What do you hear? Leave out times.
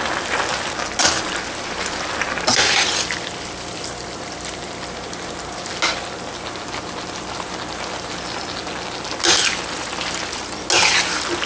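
Sauce with shiitake mushrooms and scallions sizzling and bubbling in a stainless steel skillet as it is stirred with a wooden spatula.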